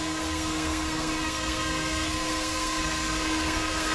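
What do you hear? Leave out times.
A small electric RC scale helicopter, the F09-S UH-60 Blackhawk, hovering.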